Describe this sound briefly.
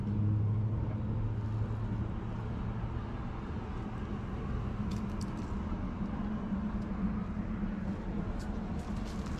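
Street traffic: steady car engine and tyre noise.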